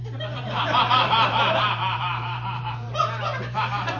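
A theatre audience laughing, swelling about half a second in and dying down after about three seconds, over a steady low hum.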